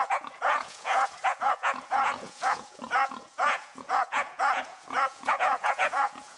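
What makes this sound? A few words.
dog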